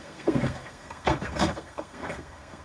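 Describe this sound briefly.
Wooden knocks and scrapes as a small loose block of rotten rib wood is prised and worked at with a hand tool in a boat's bilge. There are several separate knocks.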